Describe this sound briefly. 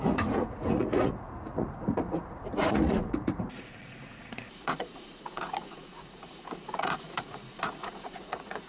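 Irregular clanks, knocks and rattles of metal and plastic parts being handled inside a stripped car door shell as the window regulator is worked in the door cavity.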